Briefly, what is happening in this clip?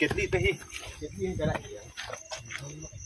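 People talking casually, over a steady high-pitched insect drone in the background.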